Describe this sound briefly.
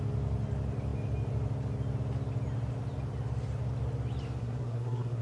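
A steady low mechanical hum, like a running motor.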